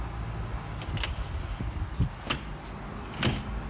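Sharp clicks and a knock from an RV's exterior storage compartment door and its latch being handled, the loudest click near the end as the door is opened, over a steady low rumble.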